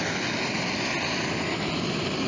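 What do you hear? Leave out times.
Screw-on gas canister camping stove lit with a lighter and burning at full flame: a loud, steady hissing roar.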